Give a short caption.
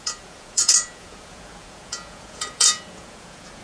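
Scattered metallic clinks and clicks of old electric radiator heater parts being handled and fitted together: a cast-iron base, a copper reflector bowl and small metal fittings.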